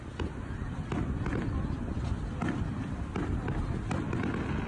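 Aerial fireworks going off: about ten sharp bangs at irregular intervals, some bunched close together, over a low rumbling background.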